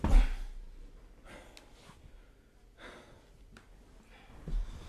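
A heavy thud, then a man's heavy breathing and gasps with a few small scuffs and knocks, and another thud near the end.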